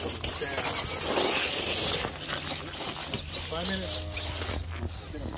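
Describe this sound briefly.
Indistinct talking among people standing around.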